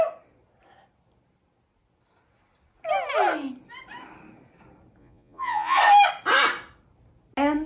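Double yellow-headed Amazon parrot calling: a falling call about three seconds in, then two louder calls in quick succession around six seconds in.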